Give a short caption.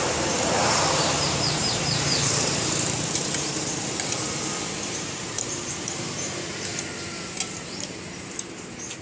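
Road traffic passing close by.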